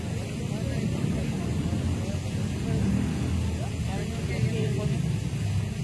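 Outdoor city ambience: a steady low rumble with faint, indistinct voices of people talking in the distance.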